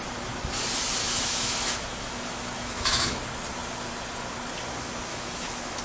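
Heavy low-loader transport running slowly with a steady low rumble and hum. A hiss of air about half a second in lasts about a second, and a short knock or clatter comes just after two and a half seconds in.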